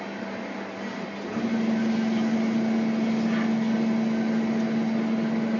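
A steady machine hum at one fixed pitch starts about one and a half seconds in and keeps running evenly.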